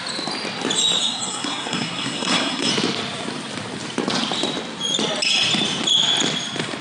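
Tennis balls bouncing on an indoor sport court and athletic shoes squeaking and thudding as players shuffle, sprint and lunge to grab them, with sharp bounces scattered through and a busier run of squeaks in the second half.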